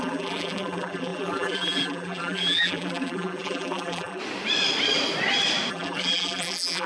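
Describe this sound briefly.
Baby long-tailed macaque calling: short whimpering coos that rise and fall in pitch.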